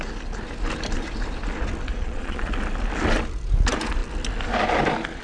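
A mountain bike rolling over dirt and gravel, knobby tyres crunching with scattered clicks and rattles, under heavy wind rumble on a bike-mounted action camera's microphone. The noise swells twice, then fades away near the end.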